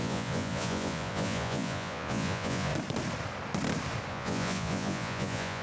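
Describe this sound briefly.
A Kerala temple-festival fireworks display (vedikkettu).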